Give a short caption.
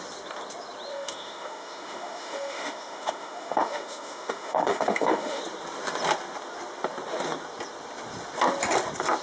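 Scattered light clicks and knocks of a plastic power-steering fluid reservoir, a Volga 3110 part, being handled and pressed into its holder, with rubber hoses moved about.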